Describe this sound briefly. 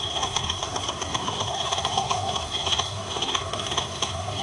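Cooler Master Seidon 120v liquid cooler's fan and pump running on very low voltage, a faint high electric whine with a rapid fine ticking.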